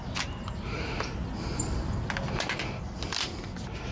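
Handling clicks and light knocks of a pressure washer's spray wand parts as they are fitted together, a few sharp clicks spread over the few seconds, with a small cluster about two and a half seconds in.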